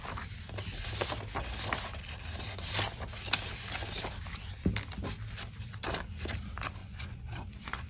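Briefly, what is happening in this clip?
Rustling and crinkling of paper and plastic as hands handle banknotes and clear-plastic-sleeved sticker sheets, with many small taps and clicks.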